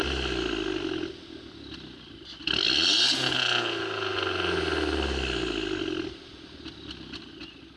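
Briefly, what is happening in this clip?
Audi A3 1.4 TFSI turbocharged four-cylinder with a decat and downpipe, heard at its exhaust tips while revved repeatedly standing still: the engine note climbs and falls several times, settling to idle between blips.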